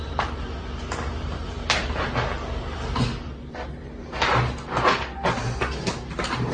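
Irregular scratching and rustling as a kitten's claws grip and scrape on the fabric back of an office chair, with soft knocks, over a low steady hum.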